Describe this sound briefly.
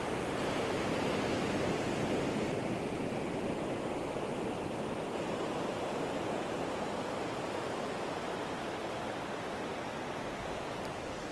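Light surf breaking and washing up a sandy beach.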